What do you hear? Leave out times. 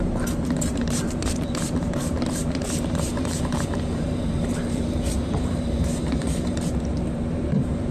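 Close handling noise from hands on a plastic bottle and a cardboard box.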